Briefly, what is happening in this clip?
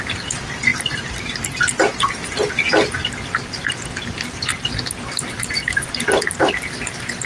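Kitten licking and chewing soft wet cat-food pâté off a glass plate: faint wet smacking and clicking.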